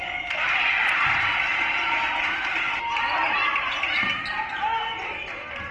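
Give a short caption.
A basketball dribbling on a hardwood gym floor, with players and spectators calling out in a gymnasium during play.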